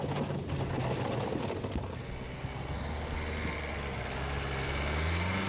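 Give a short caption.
Peugeot 207 hatchback's engine revving hard under the load of a towed caravan, its note rising and falling.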